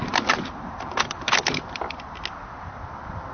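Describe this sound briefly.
A single shot from a Swedish M96 Mauser rifle in 6.5x55mm.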